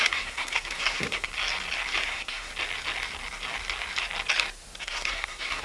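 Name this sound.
sanding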